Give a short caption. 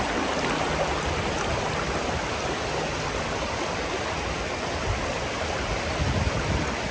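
Forest stream flowing over rocks.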